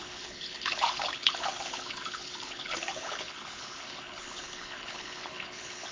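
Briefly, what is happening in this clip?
Tap water pouring into a stainless steel pot of hard-boiled eggs in a sink, splashing steadily.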